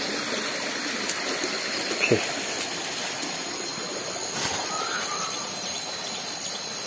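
Steady trickle of flowing water, as from a small stream. About two seconds in there is a brief tone sliding down in pitch.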